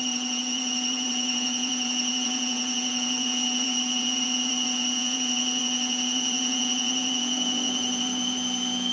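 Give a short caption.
Metal lathe running with a boring bar cutting inside a spinning steel workpiece, a steady motor hum under a high-pitched whine from the cut.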